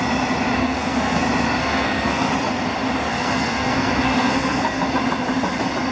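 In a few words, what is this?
freight train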